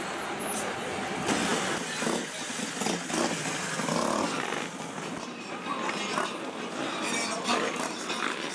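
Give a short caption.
Street traffic noise with engines and voices.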